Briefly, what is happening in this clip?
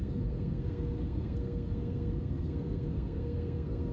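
Airliner cabin noise in flight: jet engines and rushing airflow, loud and steady, with a constant hum on top.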